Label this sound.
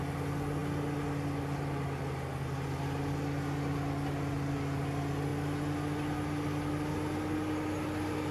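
bulldozer engine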